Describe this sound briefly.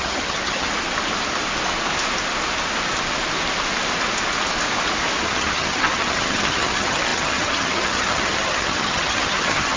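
Steady rush of floodwater running like white-water rapids through a nine-foot-deep roadside ditch.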